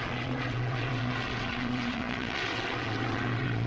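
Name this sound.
aircraft engine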